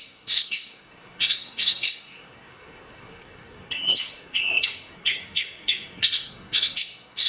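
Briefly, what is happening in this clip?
Long-tailed shrike singing.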